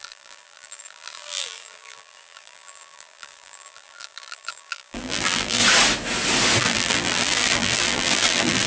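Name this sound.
sanding block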